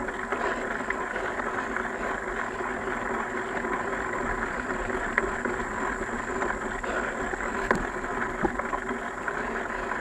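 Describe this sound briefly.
Mountain bike riding along a dirt trail: steady rolling noise from the tyres and drivetrain, with a scattered handful of sharp knocks from bumps.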